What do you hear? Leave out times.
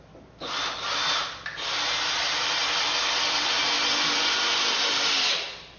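Cordless drill running into the wooden frame of an Adirondack chair.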